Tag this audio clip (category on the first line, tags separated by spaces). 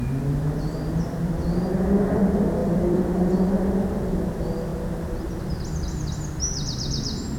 Soundscapes > Nature
raspberry-pi Dendrophone natural-soundscape sound-installation